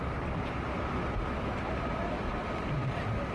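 Steady machinery noise: a low rumble with a faint high whine held throughout.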